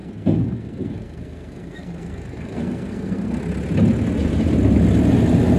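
Farm tractor's diesel engine running, growing louder about three to four seconds in as it takes the load of pushing a road roller with its front-loader bucket. A single knock sounds about half a second in.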